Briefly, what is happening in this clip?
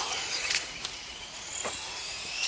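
Electric motors of 1/10-scale Tamiya TT-01/TT-02 RC touring cars whining, rising and falling in pitch as the cars speed up and slow down, with a few sharp clicks.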